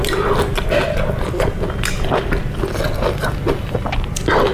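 Close-miked chewing, with wet lip smacks and mouth clicks coming several times a second.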